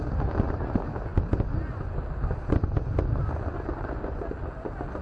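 Fireworks going off: a continuous low rumble of launches and bursts, with many sharp cracks and pops at irregular intervals.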